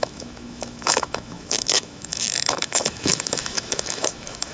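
Plastic packaging crinkling and crackling as it is handled, with irregular sharp clicks and a short crinkly stretch about two and a half seconds in.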